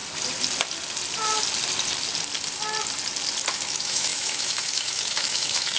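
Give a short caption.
Sliced onions sizzling in hot ghee in a karahi.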